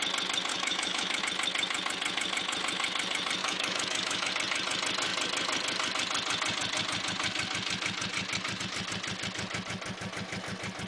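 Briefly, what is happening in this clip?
Mitsubishi Beaver S-270 tractor engine idling steadily with a clatter, its valve clearances freshly adjusted.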